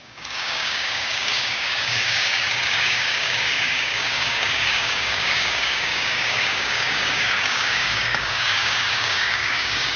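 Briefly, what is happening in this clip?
Model train running on its track, heard as a steady, even hiss with the microphone close against the wooden tabletop.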